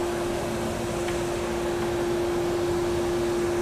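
CNC mill drilling a small hole in a metal block under coolant jets: a steady single-pitch whine sets in just after the start over the hiss of the coolant spray.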